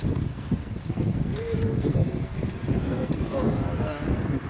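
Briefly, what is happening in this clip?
Wind buffeting the microphone of a camera carried on a moving bicycle: a loud, gusty low rumble that rises and falls throughout.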